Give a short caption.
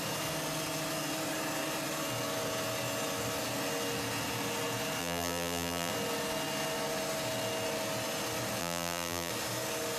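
Fadal VMC 6030 vertical machining center running.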